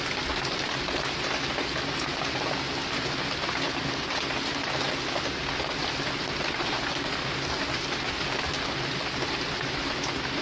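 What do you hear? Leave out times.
Steady hiss scattered with many small sharp ticks, with a faint low hum underneath.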